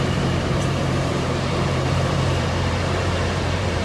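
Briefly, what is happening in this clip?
Loram rail grinder train rolling slowly past.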